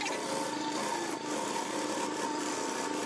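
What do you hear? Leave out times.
A gouge cutting a glued-up wooden blank spinning on a Burt wood lathe: a continuous scraping, shaving noise as the tool peels wood off the turning disc.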